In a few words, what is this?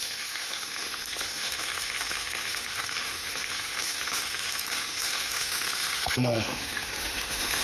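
frying food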